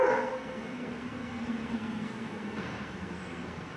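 A dog barks once, short and sharp, right at the start, over faint street ambience. A low steady hum follows and fades away over the next couple of seconds.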